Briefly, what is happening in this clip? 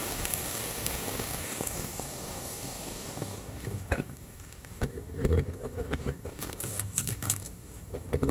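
A beeswax and cattail-fluff torch flaming in a small clay bowl, a steady crackling, hissing burn.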